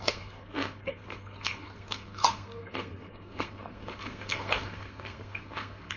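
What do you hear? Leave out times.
Close-up chewing and biting sounds of a person eating rice, chickpeas and raw cucumber by hand, with irregular wet clicks, smacks and crunchy bites, over a steady low hum.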